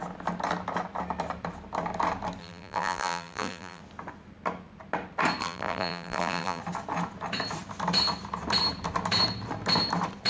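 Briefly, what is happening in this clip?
Screwdriver working the screws out of a sandwich maker's metal heating plate.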